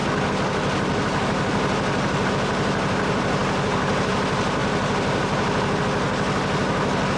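A boat's engine running steadily, with an even low drone and a fast, regular chugging.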